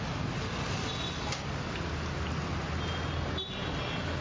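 Steady road traffic noise mixed with the sizzle of spiral-cut potatoes deep-frying in oil, with a low engine hum growing stronger near the end.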